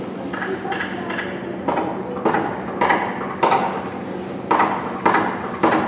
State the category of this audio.
Soundscapes > Urban